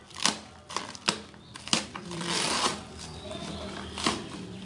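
Plastic cling wrap on a cardboard box being cut and peeled away: a series of sharp crackles and snaps, with a longer crinkling tear about two and a half seconds in.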